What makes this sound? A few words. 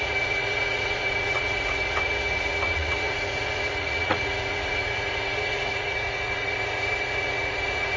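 milling machine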